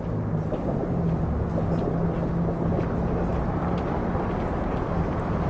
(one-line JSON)
{"title": "Berlin: Vermessungspunkt Friedel- / Pflügerstraße - Klangvermessung Kreuzkölln ::: 28.12.2012 ::: 17:10", "date": "2012-12-28 17:10:00", "latitude": "52.49", "longitude": "13.43", "altitude": "40", "timezone": "Europe/Berlin"}